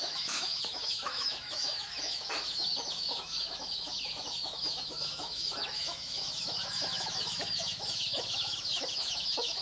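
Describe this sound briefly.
Many chicks peeping at once in high, rapid cheeps, with hens clucking lower now and then. Scattered sharp clicks come from beaks pecking the feed in the trough.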